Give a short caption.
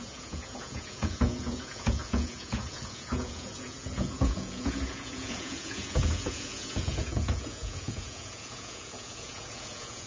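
Kitchen tap running steadily into a stainless steel sink as a large plastic litter box is rinsed.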